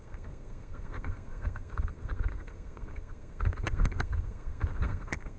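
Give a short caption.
Mountain bike clattering and rattling down a rough dirt singletrack: irregular sharp knocks from bumps over a low rumble of tyres and wind.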